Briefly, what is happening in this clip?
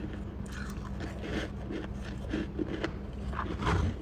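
Crunchy white chunks of frost and shaved ice being bitten and chewed: an irregular run of crisp crunches and crackles close to the mouth.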